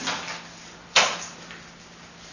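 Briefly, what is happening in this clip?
Wet clay plaster with chopped straw being pressed and slapped onto a wall by hand.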